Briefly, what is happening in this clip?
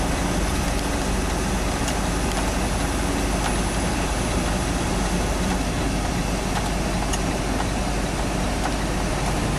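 Semi truck's diesel engine running steadily under a constant rush of road and wind noise.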